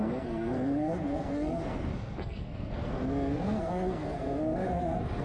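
A 65cc two-stroke motocross bike engine under hard throttle. Its pitch climbs and drops again and again as the rider revs and shifts up while accelerating along the track.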